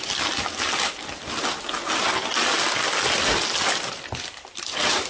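Plastic packaging crinkling and rustling as a plastic mailer bag and the plastic-wrapped clothing inside are handled and pulled out, with a louder rustle about three and a half seconds in.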